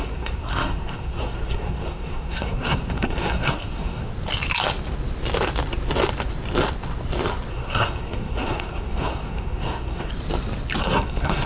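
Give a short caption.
Lay's potato chips being bitten and chewed close to the microphone: a steady run of small crisp crunches.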